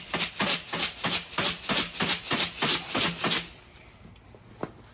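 Dry chicken scratch (cracked corn, black oil sunflower seeds and dried fly larvae) rattling inside a lidded plastic bucket as it is shaken to mix it: quick, even shakes, about five a second, stopping about three and a half seconds in. A single light knock follows near the end.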